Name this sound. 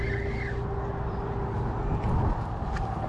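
fishing reel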